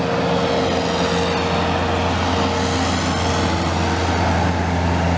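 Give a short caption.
Kubota V2203 four-cylinder diesel engine of a 2002 Bobcat 331D compact excavator running steadily.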